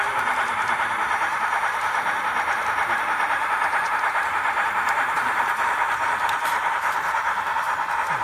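Brass model CPR P2 2-8-2 Mikado steam locomotive running along the track: a steady mechanical whirr of its motor and gearing, with a constant whine near 1 kHz and the wheels rolling on the rails.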